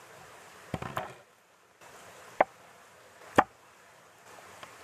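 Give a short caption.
Sharp knocks on a wooden cutting board as raw chicken legs are handled.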